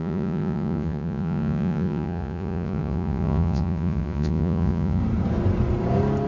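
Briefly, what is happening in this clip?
Ferrari 360 Modena's V8 engine under hard acceleration, heard from inside the cabin. The revs climb and drop sharply again and again as the F1 paddle-shift gearbox changes gear, with steadier stretches between the pulls.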